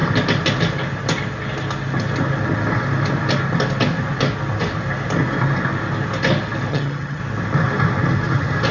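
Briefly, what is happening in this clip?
Fireworks popping and crackling in quick irregular cracks over a steady low drone.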